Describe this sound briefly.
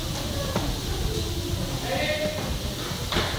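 Muay Thai sparring in a busy gym.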